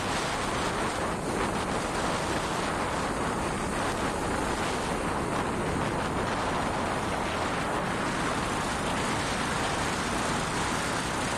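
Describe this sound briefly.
Wind rushing over the microphone of a moving motorcycle, a steady loud rush.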